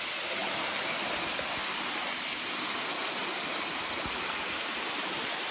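Steady, even rush of water, a dense hiss that stays level and unbroken.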